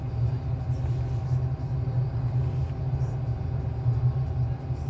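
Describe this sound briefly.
Inside a Budapest Metro M4 train (Alstom Metropolis): a steady low electric hum throughout.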